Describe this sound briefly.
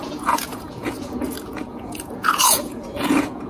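Close-up chewing of crispy pork rinds (chicharrones): irregular crunches as the puffed skins are bitten and chewed.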